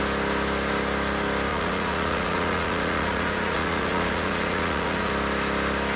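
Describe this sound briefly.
A motor running at a constant speed: a steady, even drone that does not change in pitch or loudness.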